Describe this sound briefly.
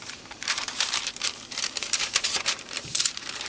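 A sheet of paper crinkling and rustling as it is folded up around piles of ground spices and dried herbs to gather them together.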